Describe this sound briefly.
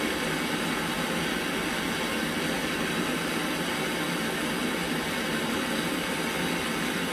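Gas torch flame burning with a steady rushing hiss, held on a brass stove fuel tank to heat it for brazing.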